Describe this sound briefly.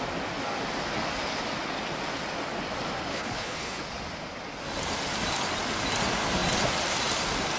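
Geyser and boiling hot spring venting steam and water.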